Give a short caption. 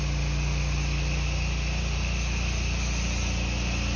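Soft-wash spray rig running steadily: an engine-like drone under the hiss of the sodium hypochlorite solution spraying from the wand onto vinyl siding.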